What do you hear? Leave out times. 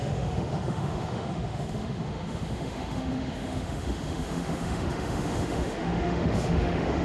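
Class 37 diesel locomotive with an English Electric V12 engine approaching and passing close beneath.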